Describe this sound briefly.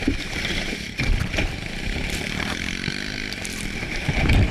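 Plastic sled scraping and bumping over snow as it is towed, with a pit bike's small engine running ahead.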